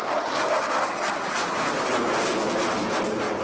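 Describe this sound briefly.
Eurofighter Typhoon's twin EJ200 turbofan engines running at high thrust as the fighter climbs away after takeoff: a loud, sustained jet roar with falling sweeps in pitch as it passes.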